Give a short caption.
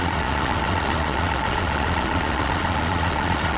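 Roadtec RP-190E asphalt paver's Cummins diesel engine running steadily.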